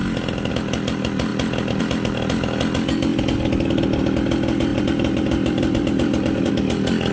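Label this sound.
chainsaw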